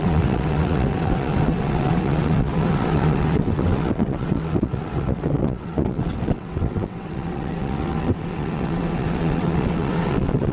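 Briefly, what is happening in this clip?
Auto-rickshaw engine running steadily while the rickshaw drives along a road, heard from inside the open passenger cabin with road and wind noise.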